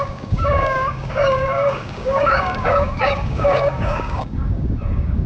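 Beagles baying on a rabbit chase: a run of short yelping calls, about two a second, that stops abruptly about four seconds in. After that only faint calls remain.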